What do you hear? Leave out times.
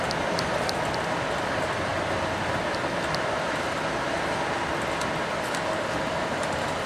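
Steady engine hum and tyre-on-road noise from a vehicle cruising along a paved road, heard from inside the cab.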